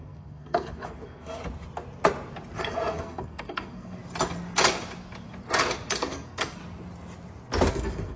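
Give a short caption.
Irregular metal knocks and clanks of hand tools and engine parts being handled, about a dozen sharp hits.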